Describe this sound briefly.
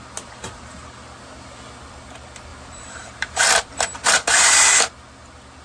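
Clicks and clinks of small parts and hand tools on a workbench during a chainsaw teardown.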